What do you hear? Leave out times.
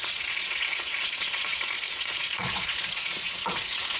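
Marinated chicken pieces sizzling steadily as they shallow-fry in hot oil in a skillet, with a few light clicks of a metal slotted spoon against the pan as the pieces are turned.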